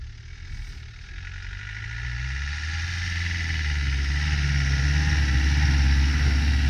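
Land Rover Defender's engine running steadily as the 4x4 drives up a snowy track, with a hiss growing alongside it. Both grow louder as it approaches and passes close.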